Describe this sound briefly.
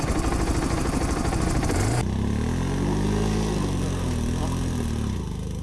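Off-road motorcycle engine running at low speed on a rocky trail.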